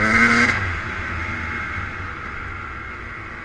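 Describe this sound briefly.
Yamaha YZ250 two-stroke dirt bike engine running under way.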